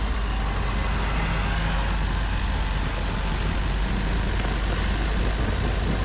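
Off-road 4x4 engines running hard under load with a heavy, steady low rumble, as a stuck truck is towed out of deep snow on a tow strap.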